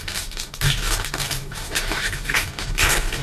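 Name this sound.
card pack wrapper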